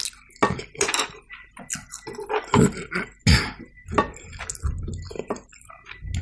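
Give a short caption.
Metal fork clinking and scraping against a ceramic serving dish while cutting into turkey rolls in sauce, in irregular sharp clicks. Wet chewing and mouth sounds come in between.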